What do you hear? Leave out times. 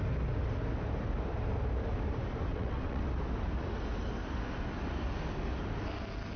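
Four-engine Airbus A340 on its takeoff roll, its jet engines at takeoff thrust: a loud, steady rumble that slowly loses its higher tones and fades a little as the aircraft moves away down the runway.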